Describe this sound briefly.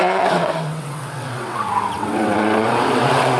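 A small Group A5 hatchback's engine being driven hard through a slalom, its revs climbing and falling again and again as it works between the cones.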